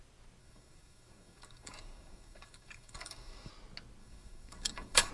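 Hand wrenches clicking and clinking against a nut on the kickdown-cable linkage of an Edelbrock AVS2 carburetor as the nut is tightened. Scattered light metal clicks are followed about four and a half seconds in by a quick cluster of louder clicks.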